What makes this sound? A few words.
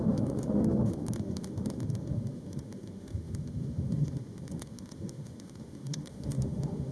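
thunder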